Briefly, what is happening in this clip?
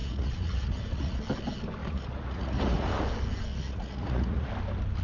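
A fishing boat's outboard motor runs steadily at trolling speed, with wind and waves against the hull rising and falling in irregular surges.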